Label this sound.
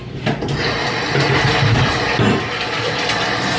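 kitchen sink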